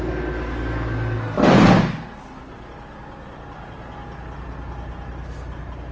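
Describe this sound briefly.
Kenworth semi truck's diesel engine running as the truck pulls slowly into a shop.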